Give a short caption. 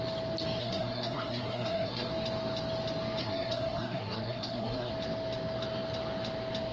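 Steady background hum with a constant mid-pitched whine and faint, regular ticking. It does not change throughout.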